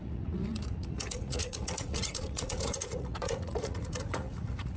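A rapid, irregular run of light mechanical clicks and clinks lasting a few seconds, over a steady low rumble.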